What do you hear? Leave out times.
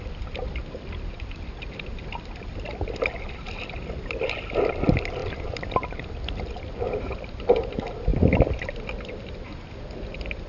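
Underwater ambience picked up by a camera held below the surface while snorkeling: a steady muffled water noise with faint scattered clicks. A few louder muffled surges break through.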